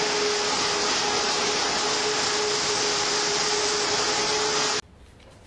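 Large hexagonal drum-type drying polisher for wooden spoon blanks running: a loud, steady rushing noise with an even hum through it. It cuts off suddenly about four and a half seconds in, leaving a much quieter room with a few faint ticks.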